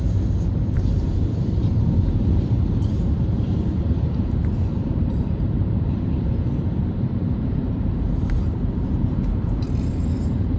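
Steady low rumble of tyre and engine noise inside a moving car's cabin.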